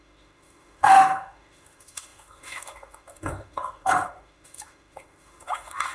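Raw potato pieces, wet from washing, tipped into an empty ceramic-coated pan. There is one loud clattering drop about half a second in, then smaller scattered taps and rattles as more pieces land.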